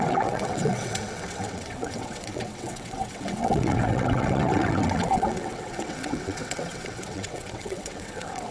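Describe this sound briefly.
A scuba diver's exhaled breath bubbling out of the regulator underwater.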